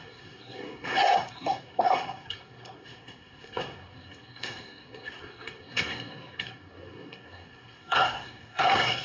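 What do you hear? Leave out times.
Irregular clinks, scrapes and knocks of a frying pan against a ceramic plate as fried potato wedges are slid out onto it, some clinks briefly ringing.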